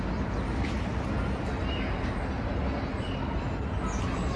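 Outdoor city ambience: a steady low rumble of distant traffic, with small birds chirping now and then.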